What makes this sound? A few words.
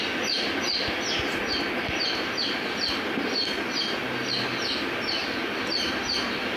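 bird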